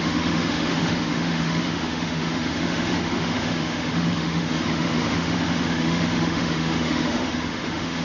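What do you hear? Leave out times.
Motorboat engine running at a steady speed, heard from on board: a constant low hum with a steady rushing noise over it.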